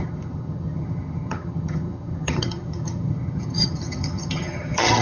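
Steel circlip pliers clicking and scraping against an internal circlip inside a Peerless 1000 right-angle gearbox housing, light metal ticks at first, then one sharp metallic snap with a brief ring about five seconds in.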